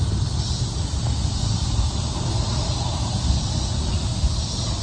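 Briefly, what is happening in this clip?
Insects chirping.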